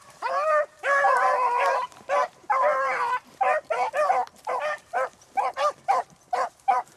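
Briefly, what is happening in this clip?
Beagles baying on a rabbit's track.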